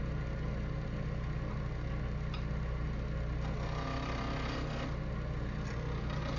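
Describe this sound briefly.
Wood lathe running steadily while a hand turning tool scrapes and cuts a groove, sized for a brass band, into a spinning black walnut and epoxy duck call blank.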